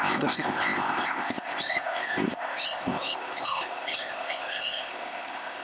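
A flurry of short, high, rising-and-falling animal calls, many overlapping, thickest in the middle, over a steady hiss, with a few soft knocks early on.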